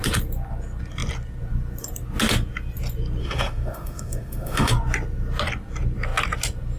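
Computer keyboard keystrokes, irregular and unhurried, with a few louder strokes scattered among them.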